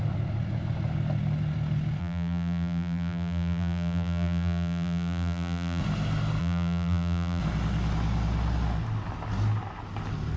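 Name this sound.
pickup truck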